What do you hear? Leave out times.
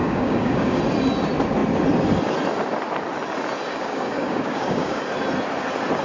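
A long freight train of tank cars, boxcars and covered hoppers rolling past close by: a steady rush of steel wheels on the rails, with faint high steady tones running over it.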